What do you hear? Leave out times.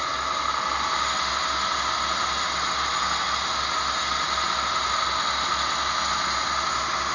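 Tractor engine running steadily to drive a grain auger, with a steady high hum and the hiss of shelled corn sliding from a gravity wagon into the auger hopper.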